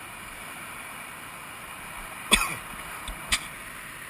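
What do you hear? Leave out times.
Steady hum and hiss of distant freeway traffic.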